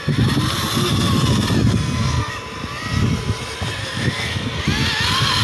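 Radio-controlled dump truck driving off loaded with dirt: its small electric drive motor and gears whine, the pitch rising and falling with the throttle, over a gusty low rumble.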